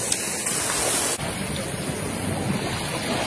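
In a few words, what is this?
ocean waves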